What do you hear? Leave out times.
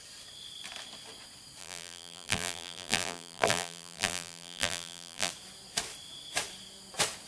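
Grass being pulled and torn out by hand, rustling.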